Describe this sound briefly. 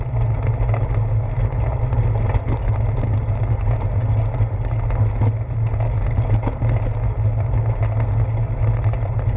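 A bicycle rolling along, heard through a seat-post-mounted GoPro: a steady, heavy low rumble of wind and road vibration.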